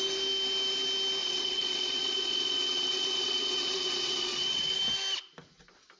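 Hand-held power drill boring a small hole through a thin sheet-steel panel, its motor giving a steady, even whine that stops about five seconds in. A couple of short knocks follow near the end.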